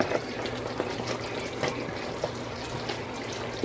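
Thick red sugar syrup boiling in a metal pot, a steady bubbling and crackling; the syrup has cooked down almost to the thread stage. A few light clicks come as metal tongs turn a ring of dough in it.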